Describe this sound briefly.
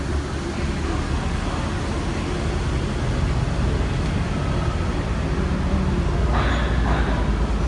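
Car traffic inside a corrugated-steel vehicle tunnel.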